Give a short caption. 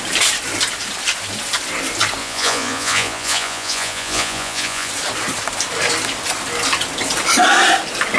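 Domestic pigs snuffling and chewing as they feed on cassava peelings, with many short wet clicks and smacks.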